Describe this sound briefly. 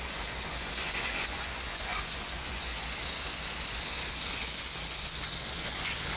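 Lawn sprinkler spraying water: a steady hiss with a rapid, even pulsing, and a few brief louder splashes as the dog bites into the spray.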